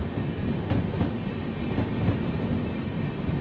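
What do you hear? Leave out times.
Express passenger train of LHB coaches passing at speed: a steady rush of wheels on rail.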